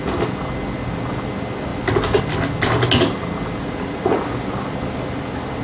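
Computer keyboard typing: two quick runs of key clicks about one and a half seconds in, then one more click a second later.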